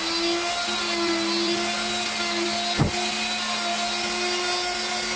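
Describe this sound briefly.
Handheld electric router running at high speed, cutting into MDF, with a steady high whine.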